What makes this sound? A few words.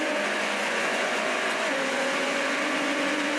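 race car engine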